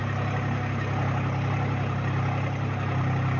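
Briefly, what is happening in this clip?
Tractor's diesel engine running steadily under load while pulling a two-bottom mouldboard plough through soil, with a steady low hum.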